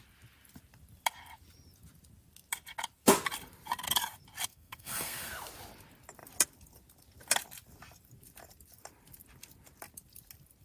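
A metal spork clinking and scraping against a metal camp pot as food is stirred, with scattered sharp crackles from a wood fire burning in a small steel brazier. The loudest clink comes about three seconds in, followed by a couple of seconds of busier scraping.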